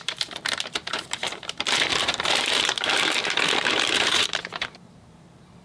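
Clear plastic bag crinkling as it is handled and opened to take out a golf club adjustment wrench. It starts as scattered crackles, becomes a dense, loud crinkling about one and a half seconds in, and stops about four and a half seconds in.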